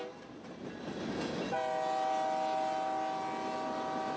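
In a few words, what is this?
train horn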